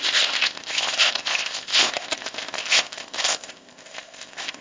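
Foil wrapper of a Panini Select hockey card pack crinkling and tearing as it is opened and the cards are pulled out. It makes a dense crackle, with two louder crinkles about two and three seconds in, then goes quieter near the end.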